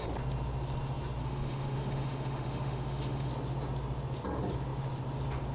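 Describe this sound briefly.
Kitchen clatter.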